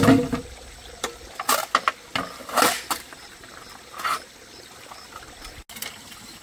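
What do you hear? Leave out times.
Cut bamboo poles being handled among dry undergrowth.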